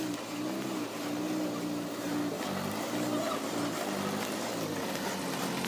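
Diesel engine of a rock-laden tipper truck running at low revs as the truck creeps backward down a rough dirt slope, its note wavering slightly.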